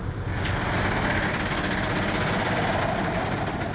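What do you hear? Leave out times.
Tugboat's diesel engines running under load: a heavy low hum with a rushing noise over it that swells and fades.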